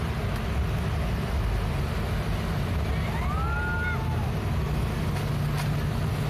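Street traffic of cars and motor scooters passing through an intersection: a steady low engine rumble with tyre noise. About three seconds in, a short whistling tone rises and holds for under a second.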